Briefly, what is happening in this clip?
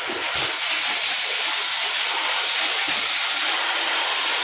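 Candle production line machinery running.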